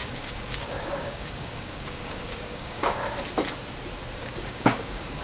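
Grated Parmesan shaken from a plastic shaker canister: a soft, irregular patter of shakes, with a few louder knocks in the second half.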